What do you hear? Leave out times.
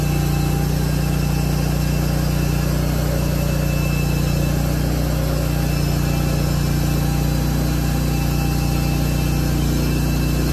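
Hudson Oscar 336 portable bandsaw mill running steadily, its engine driving the band blade through a cherry log as the saw head is pushed along the track.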